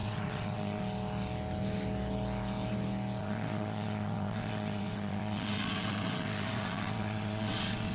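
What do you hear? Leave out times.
Off-road vehicle engine running loud at steady high revs.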